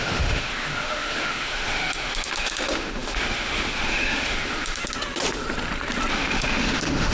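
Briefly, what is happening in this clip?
Mountain bike riding a dirt trail: a steady rumble of tyres and wind.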